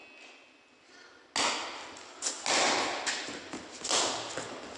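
Badminton rackets striking a shuttlecock in a rally: sharp hits about every second and a half, starting after a quiet first second and a half, each one echoing briefly.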